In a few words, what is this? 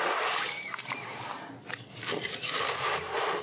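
crumbling cement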